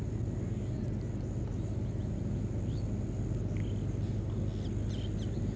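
A steady low rumble, with a few short high bird chirps about three and a half to five and a half seconds in.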